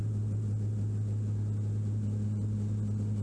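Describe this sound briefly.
Robinson R44 helicopter heard from inside the cabin: the piston engine and rotor running with a loud, steady low drone.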